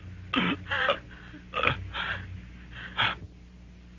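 A person's short, strained gasps and coughs, five quick bursts in about three seconds, over a steady low hum.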